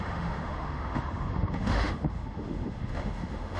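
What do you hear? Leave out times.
Engine of an off-road vehicle running under load as it pushes through icy water, its pitch rising and falling as it revs, with frequent short sharp knocks and crackles.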